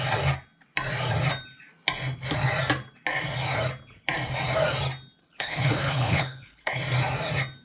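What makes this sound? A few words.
metal file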